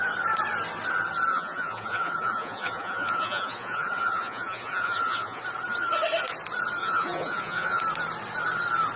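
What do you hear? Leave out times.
Roosters crowing and clucking.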